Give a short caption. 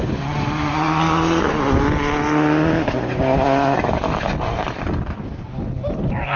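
Rally car engine revving hard on a gravel forest stage, its pitch climbing and dropping in steps with each gear change.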